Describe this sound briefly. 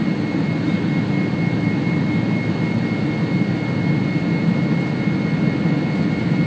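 Steady cabin noise of a Boeing 747-400 in cruise flight, heard from a window seat over the wing: the even low rumble of its Pratt & Whitney PW4000-series turbofans and rushing airflow, with a thin steady whine on top.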